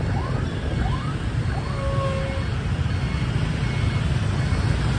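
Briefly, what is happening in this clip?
Dense scooter and car traffic heard from a moving motorbike: a steady low rumble of engines and road noise, with short horn toots.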